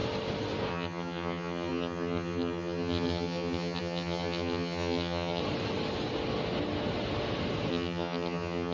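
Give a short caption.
Glass grinding and polishing machine running.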